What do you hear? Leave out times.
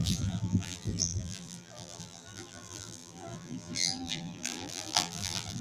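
Domestic pigeons flying off a rooftop, their wings flapping in scattered short flutters.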